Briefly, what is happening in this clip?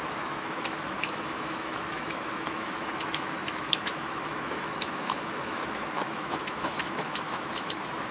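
Eating by hand.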